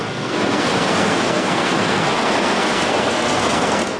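Roller coaster train running on a wooden coaster's track: a loud, steady roar of wheels on the rails that cuts off abruptly near the end.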